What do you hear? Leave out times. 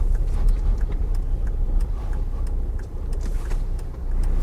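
Car interior noise while driving slowly on a residential road.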